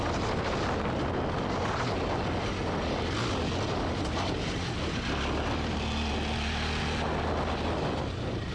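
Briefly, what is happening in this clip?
TVS Apache RTR 200 4V motorcycle's single-cylinder engine running steadily as the bike rides a dirt off-road trail, mixed with heavy wind rumble on the helmet-mounted camera.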